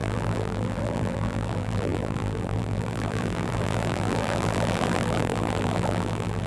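Seawater sloshing and washing between the concrete tetrapods of a breakwater, swelling a little about three and a half seconds in, over a steady low hum.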